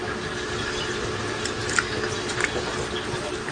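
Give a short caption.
Aquarium filter running: a faint steady hum with water trickling and a few light drips.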